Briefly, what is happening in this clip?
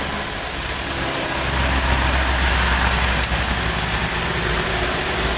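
Motor vehicle engines running as road traffic: a low engine hum that swells louder several times.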